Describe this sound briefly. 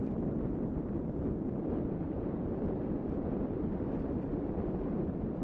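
Car driving along a dirt and gravel road, recorded by a camera mounted on it: a steady mix of engine, tyres on loose gravel and wind buffeting the microphone.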